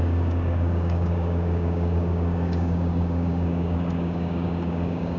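Steady cabin drone of a Beechcraft Super King Air 200 in cruise: the deep hum of its twin Pratt & Whitney PT6A turboprops and propellers, with several steady tones over it. A couple of faint clicks sound inside the cabin.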